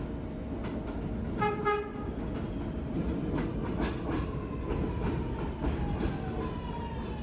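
Kawasaki R211A subway train running on the rails, sounding two short horn toots about a second in, with wheel clicks over the rumble. From about halfway its motor whine falls slowly in pitch, a sign the train is slowing down.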